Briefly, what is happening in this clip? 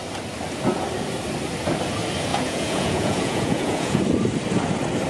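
BR Standard Class 4 2-6-0 steam locomotive No. 76084 drawing into the platform, with a steady loud hiss of escaping steam and running noise.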